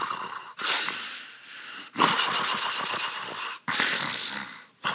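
A man's acted snoring: a series of long, noisy snores and breaths, one after another with short breaks.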